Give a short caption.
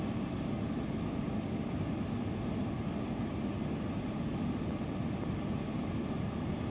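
Steady road and engine noise heard inside a car's cabin while it drives at an even speed: a constant low rumble with no changes.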